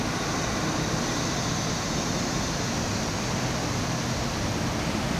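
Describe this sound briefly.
Steady background ambience: an even hiss with a faint high steady tone, with no distinct events.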